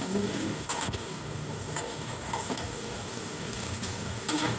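Fried chicken pieces sizzling in thick sauce in a metal pan while a metal spatula stirs them, with two sharp knocks of the spatula against the pan, about a second in and near the end.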